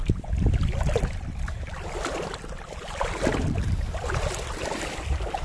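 Feet wading through shallow seawater, splashing and sloshing unevenly, with wind rumbling on the microphone.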